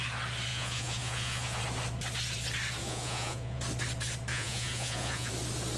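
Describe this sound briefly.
Heavy rain falling just outside an open garage door: a loud, steady hiss over a low steady hum.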